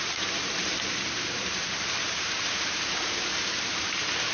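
Steady, even watery hiss of shallow muddy pond water being splashed as people wade and grope through it by hand, with a few faint ticks.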